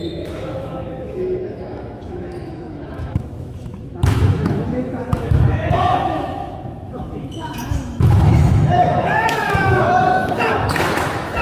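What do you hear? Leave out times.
Volleyball hits and ball thuds echoing in a large gym.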